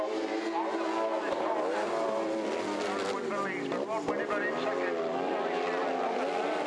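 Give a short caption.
1000cc racing sidecar engines revving hard and changing pitch as the outfits race on the sand. Several engines rise and fall over one another throughout.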